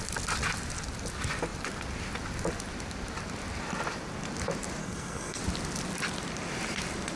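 Scattered sharp wooden knocks and clicks as a felled log is worked on by hand, about one a second at irregular spacing, with one louder strike near the end, over a steady low hiss.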